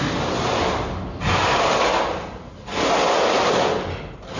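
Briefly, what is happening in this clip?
Notched steel trowel scraping and combing cement tile adhesive across a concrete floor in three long strokes.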